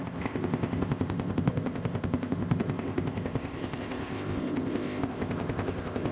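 Light helicopter lifting off and flying past: a rapid, even chop of the main rotor over a steady engine hum, growing a little louder.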